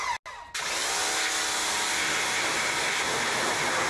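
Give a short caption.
Craftsman pressure washer running steadily while its wand sprays water over a car's engine bay.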